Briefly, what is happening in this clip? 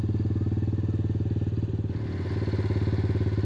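Apollo RFZ X18 125cc pit bike's single-cylinder four-stroke engine idling steadily.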